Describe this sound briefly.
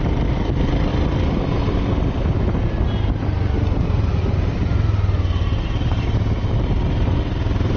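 Royal Enfield Himalayan's 411 cc single-cylinder engine running steadily under way on a test ride with fresh oil, mixed with steady wind and road rumble on the rider's camera microphone.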